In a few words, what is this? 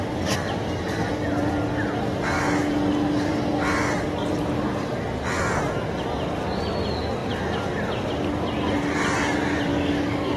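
crow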